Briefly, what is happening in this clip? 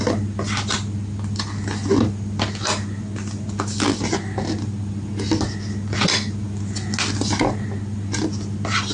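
Postcards being handled and leafed through.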